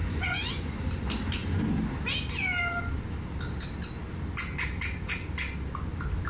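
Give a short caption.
Indian ringneck parrot calling.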